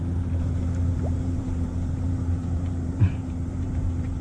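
Boat engine running steadily with a low, even hum, and a single short knock about three seconds in.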